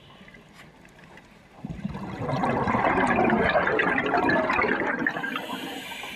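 A scuba diver exhales through the regulator underwater: a loud rush of gurgling bubbles starts about one and a half seconds in, swells and fades away over about four seconds. A thinner hiss of the next breath drawn through the regulator follows near the end.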